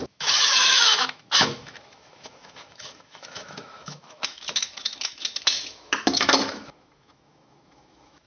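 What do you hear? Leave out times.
Knocks, taps and clicks of PVC conduit, fittings and hand tools being handled and fitted.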